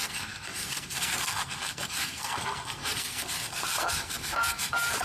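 A rag scrubbing and wiping out the inside of a GY6 scooter's metal transmission case, a run of short rubbing scuffs. Near the end a few light clinks come in with a faint ringing tone.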